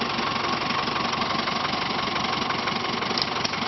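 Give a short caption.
Engine and road noise of a moving vehicle, steady throughout.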